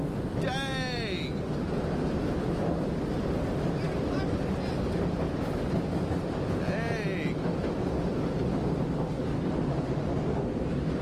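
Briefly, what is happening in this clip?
A train crossing the railroad bridge directly overhead, heard from beneath it: an extremely loud, steady rumble and rattle that lasts throughout.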